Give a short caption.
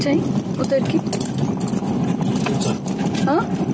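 Car cabin noise while driving slowly over a rough unpaved gravel track: a steady low road rumble with many irregular clicks and knocks from the tyres on loose stones and the car body rattling.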